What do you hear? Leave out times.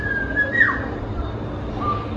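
Cockatiel whistling.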